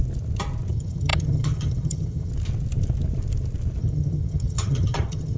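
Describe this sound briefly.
Fire in a fireplace crackling: scattered sharp crackles and pops over a steady low rumble.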